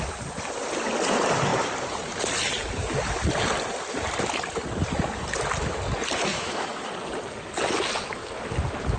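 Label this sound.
waves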